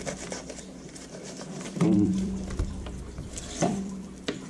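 Fillet knife cutting along a crappie's backbone on a plastic cutting board: faint scraping with a few light clicks. Two short wordless voice sounds come about one and a half and three and a half seconds in.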